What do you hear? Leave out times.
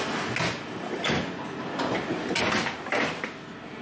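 A handful of separate knocks and clatters of metal hand tools being handled and set down, over a low steady workshop hum.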